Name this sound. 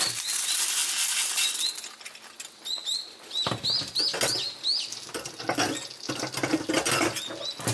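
coffee beans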